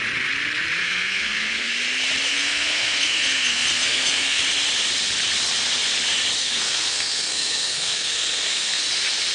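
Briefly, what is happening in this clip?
Motorcycle pulling away from a standstill, its engine revving up in a few rising strokes through the first gears.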